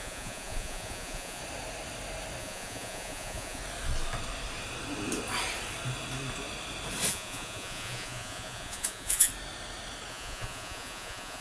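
Hot-air rework station blowing with a steady hiss, cutting off near the end, with a few sharp clicks partway through.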